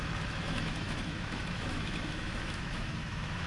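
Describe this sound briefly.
BMW motorcycle engine running at a steady road speed on a gravel trail, with wind rushing over the microphone.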